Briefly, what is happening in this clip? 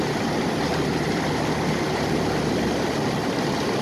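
Ercoupe's piston engine and propeller running steadily, heard from inside the cockpit on final approach to land: an even drone with a hiss above it.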